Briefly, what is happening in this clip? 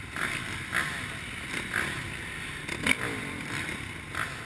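Motocross bikes idling and revving at the starting gate.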